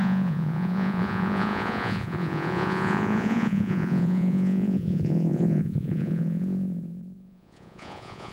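Toyota Celica GT-Four rally car's turbocharged four-cylinder engine revving hard at speed on gravel. The pitch climbs and drops with each gear change. It fades away about seven and a half seconds in, and a fainter steady engine drone with a high whine follows.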